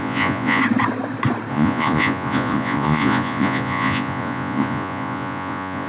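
A dozen or so irregular light clicks and taps over about four seconds, then they stop, over a steady low hum.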